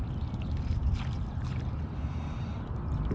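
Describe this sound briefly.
Water lapping and gurgling against a boat hull over a steady low rumble.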